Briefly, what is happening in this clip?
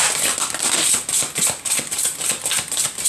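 A deck of tarot cards being shuffled by hand: a quick, irregular run of light card clicks and flicks.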